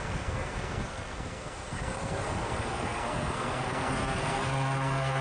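Beechcraft King Air B200's twin Pratt & Whitney PT6A turboprops powering up for the takeoff roll: a propeller drone that climbs in pitch, then jumps in loudness to a steady buzz about four and a half seconds in. Wind rumbles on the microphone at first.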